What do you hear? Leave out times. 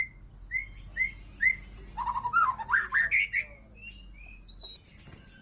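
White-rumped shama (murai batu) singing: several phrases of fast rising notes.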